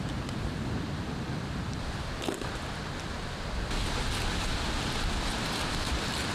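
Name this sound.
knife cutting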